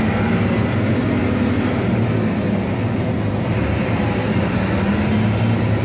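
Diesel truck engine running as the truck drives, heard from inside the cab, a steady drone whose note lifts a little as it pulls. A thin high whine rises and falls twice over it.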